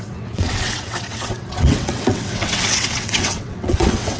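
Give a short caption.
Raw lamb mince being squeezed and kneaded by a gloved hand in a stainless steel tray: wet squishing with irregular knocks against the metal tray.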